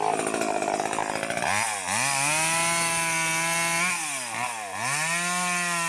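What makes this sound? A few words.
chainsaw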